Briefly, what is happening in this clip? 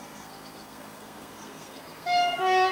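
Class 14 diesel-hydraulic locomotive's Paxman Ventura diesel engine ticking over steadily.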